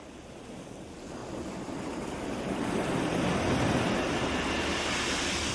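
A steady rushing noise fades in and swells louder over several seconds, with its hiss brightening near the end.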